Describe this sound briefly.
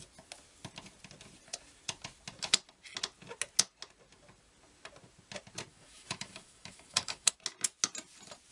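Irregular light metallic clicks and taps from a screwdriver and screws working on a Tillotson carburetor of a Pioneer P40 chainsaw, as the carburetor is held against the reed plate and its mounting screws are started.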